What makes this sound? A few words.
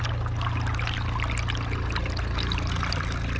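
rushing water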